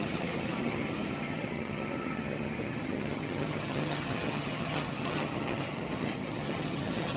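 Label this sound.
level crossing bell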